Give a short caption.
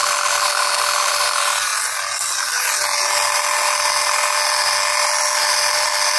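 Electric facial cleansing brush with a bristle brush head buzzing steadily against the skin.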